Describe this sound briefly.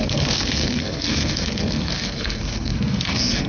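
Close-miked chewing of a sauced fried chicken wing, with many small clicks from the mouth.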